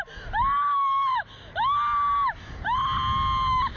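A rider on a reverse-bungee slingshot ride screaming in fright: long, high, held screams, three in a row after the tail of one at the start, with short breaks for breath between.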